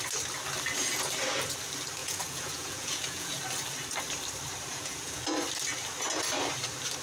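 Paper-and-foil popcorn packet, puffed and burnt through, crackling and rustling in short scattered bursts as it is peeled off the popped corn on a hot flat pan; the loudest crackles come about five and a half and six and a half seconds in, over a low steady hum.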